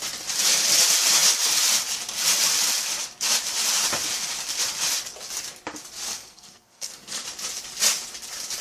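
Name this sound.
plastic bag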